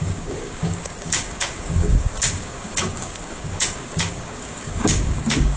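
Thick okra-and-potato curry simmering down in a kadai, with about a dozen irregular pops as thick bubbles burst in the reducing gravy. A faint steady high whine runs underneath.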